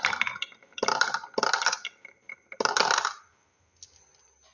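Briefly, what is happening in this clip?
Green balls rolling one after another down a HABA wooden wavy slope, rattling from side to side along the winding groove.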